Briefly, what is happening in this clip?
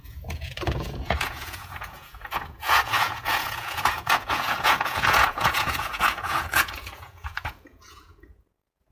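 Magazine paper being handled and cut out with scissors.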